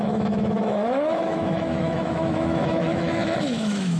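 Engine revving: it holds a steady note, rises in pitch about a second in, holds the higher note, then falls away near the end.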